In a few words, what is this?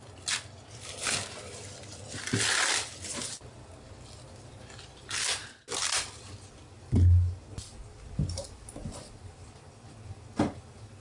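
corn husking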